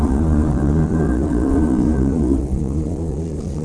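A low, steady rumble with a faint hum that slowly fades away.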